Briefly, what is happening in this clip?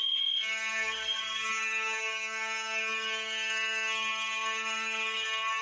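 Fire alarm horns sounding together in general alarm after a smoke detector was set off.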